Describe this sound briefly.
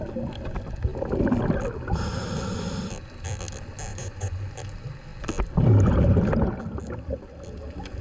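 Scuba diver breathing underwater through a regulator, heard from close by.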